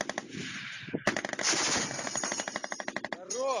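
ZU-23-2 twin 23 mm anti-aircraft autocannon firing two long, rapid bursts at close range, with a brief pause about a second in. A man's voice comes in near the end.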